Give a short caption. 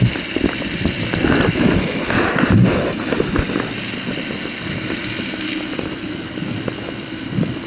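Underwater water noise heard through a camera housing: irregular low thumps and gurgling of water and bubbles.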